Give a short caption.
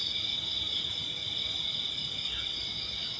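Insect chorus: a steady, high-pitched chirring that does not let up.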